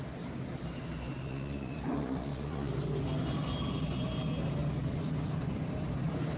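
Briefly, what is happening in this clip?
A steady low motor hum.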